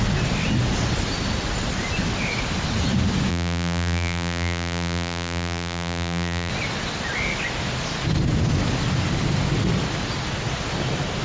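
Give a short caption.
Outdoor ambience of low rumbling.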